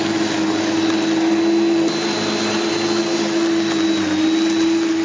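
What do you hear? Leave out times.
Parkside PRM 1300 A1 corded electric lawnmower, its 1300 W motor and blade running steadily while cutting short grass at a 40 mm height, an even motor hum.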